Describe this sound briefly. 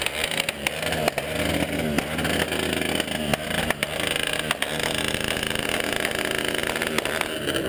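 Street parade traffic of cars and motorcycles: engines running.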